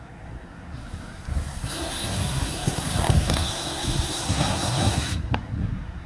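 Cordless drill running steadily for about three and a half seconds, driving a screw-in snap base into a travel trailer's trim panel, then stopping with a sharp click.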